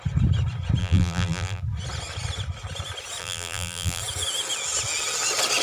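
Small electric RC crawler truck, an MN45 Toyota FJ40 kit with an upgraded 260 motor, driving over loose gravel. Uneven crunching and thumps from the tyres on stones come first. Then the motor and gear whine grows louder as the truck comes up close, and the sound cuts off suddenly at the end.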